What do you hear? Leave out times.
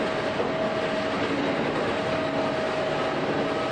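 HEMSAW DC8080 large bandsaw cutting through a pickup truck's body: a steady, loud metal-cutting noise with a ringing tone that drops in and out.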